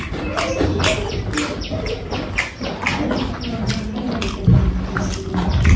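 Wet chewing and lip smacks from a mouth full of rice and dal, in a quick irregular run of sharp little clicks.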